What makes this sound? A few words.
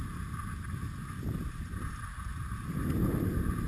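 wind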